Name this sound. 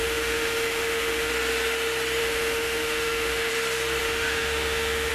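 orbital sander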